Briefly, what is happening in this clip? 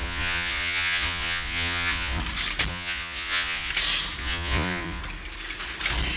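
Industrial twin-shaft shredder, its interlocking hooked cutter discs crushing and tearing through parts in a dense, irregular run of cracks, snaps and metallic clatter.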